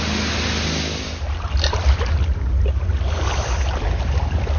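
Sea and boat noise: a steady rushing hiss that cuts off abruptly about one and a half seconds in, giving way to a low, fluttering rumble with faint ticks.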